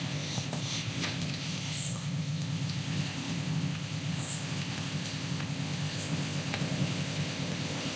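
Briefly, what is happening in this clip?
Toyota Tacoma pickup's V6 engine running at low speed as the truck crawls over a dirt trail, a steady low drone.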